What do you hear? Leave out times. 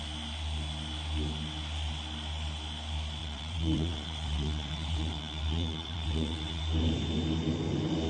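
Dual-action (DA) sander with an 80-grit disc running steadily against the Nova's sheet-steel body panel, sanding off surface rust: a constant high whine over a low hum, swelling now and then as it is pressed harder.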